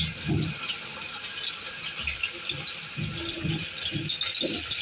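Sliced onions frying in oil in a nonstick wok, a faint, steady crackle of small pops, with a silicone spatula stirring and scraping through them several times.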